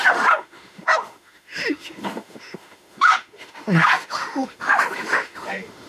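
Pug barking and snapping in a string of short, sudden outbursts, guarding a marker held in its mouth as someone tries to take it away.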